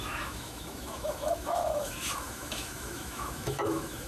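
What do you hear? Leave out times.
Female spotted dove cooing.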